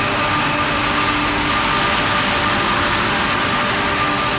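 WAP-5 electric locomotive humming steadily, with a thin high whine over the hum.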